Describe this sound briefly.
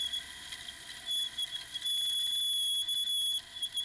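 Formula Ford race car rolling slowly with its engine running low.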